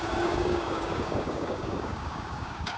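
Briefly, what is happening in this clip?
Kubota M6040SU tractor's diesel engine running under load while it pulls a disc harrow through dry soil.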